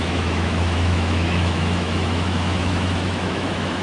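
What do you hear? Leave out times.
Swollen, muddy river in flood rushing past with strong currents: a steady roar of fast water over a deep, even rumble.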